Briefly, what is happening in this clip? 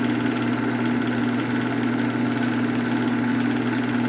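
Steady hum with hiss and no break or change: the running noise of a film projector playing back a silent reel.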